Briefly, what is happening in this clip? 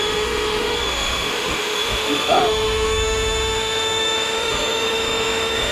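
Simplicite 5-speed hand mixer's 150-watt motor running with both beaters spinning in the air, a steady whine. It is stepped up through its speeds with the slide switch.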